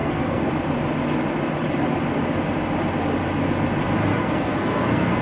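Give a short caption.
Akechi Railway single-car diesel railcar pulling away and gathering speed, heard from inside the car. The engine's drone climbs in pitch and grows louder.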